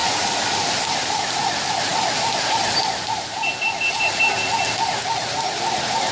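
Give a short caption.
Heavy rain pouring steadily onto a flooded street and pavement, a dense continuous hiss.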